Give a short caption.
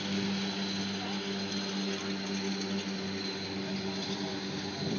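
Floatplane's propeller engine at takeoff power on its takeoff run across the water.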